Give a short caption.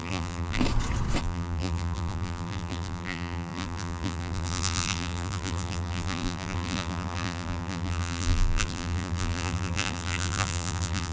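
Close chewing and crunching of crispy fried chicken wings, with many small irregular crackles and smacks.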